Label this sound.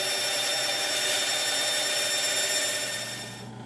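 band saw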